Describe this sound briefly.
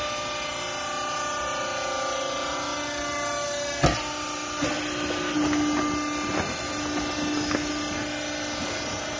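Vertical hydraulic wiper baler's electric motor and hydraulic pump running with a steady hum and whine as the press works.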